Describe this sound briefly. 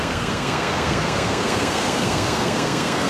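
Ocean surf: a loud, steady rush of breaking waves with no distinct wave-by-wave rise and fall.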